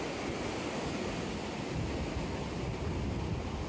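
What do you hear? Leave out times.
Steady rushing of ocean surf, with irregular low rumbling gusts of wind on the microphone.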